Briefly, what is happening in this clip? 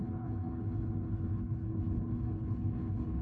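Steady jet-engine drone heard inside the cabin of a Boeing 737 airliner climbing after takeoff: a low rumble with several steady hum tones over it.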